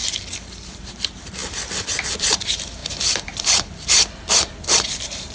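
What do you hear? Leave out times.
Hand nail file rasping over a cured acrylic sculptured nail in repeated short strokes, filing off the odorless monomer's dispersion layer and shaping the nail.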